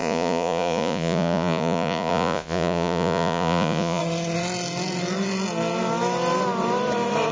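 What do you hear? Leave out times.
Several Beetle-class autocross cars racing on a dirt track, their air-cooled VW Beetle engines revving and overlapping. The engine pitch rises and falls as the cars brake into and accelerate out of a bend.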